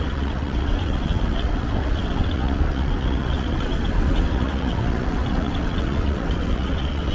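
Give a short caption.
City street ambience: a steady rumble of road traffic, with a faint high-pitched hiss running through it.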